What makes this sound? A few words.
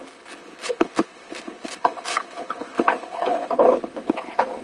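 fork on skillet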